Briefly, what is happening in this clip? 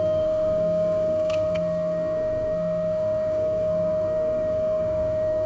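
Steady 625 Hz sine tone from a loudspeaker driven by a function generator, sounding into a closed-end perspex resonance tube at a frequency chosen to set up a standing wave. A single pure note at an even level.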